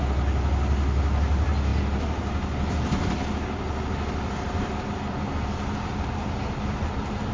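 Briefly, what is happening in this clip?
Inside the cabin of a Scania N94UB Omnicity bus on the move: the diesel engine and ZF Ecomat automatic gearbox run with a steady low drone over road noise.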